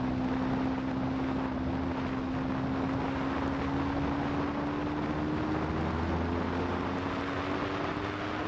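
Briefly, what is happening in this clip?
Aprilia Tuono V4 motorcycle's V4 engine running hard under way.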